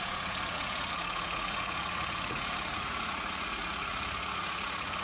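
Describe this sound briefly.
Jensen 20 model live steam engine running steadily, belt-driving a converted computer-fan generator, with a constant hiss over its mechanical running.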